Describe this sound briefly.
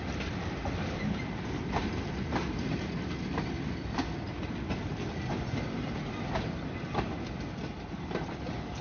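Freight train of bogie oil tank wagons rolling past at close range: a steady rumble of steel wheels on rail, with frequent irregular clicks and clacks as the wheels run over the rail joints.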